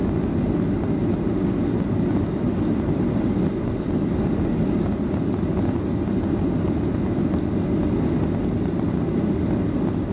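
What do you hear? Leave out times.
Steady cabin noise of a Ryanair Boeing 737 climbing after takeoff: jet engines and airflow heard through the fuselage as an even, low rumble.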